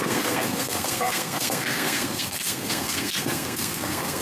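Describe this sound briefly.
A large long-haired dog moving about close by: faint, irregular clicks and scuffs.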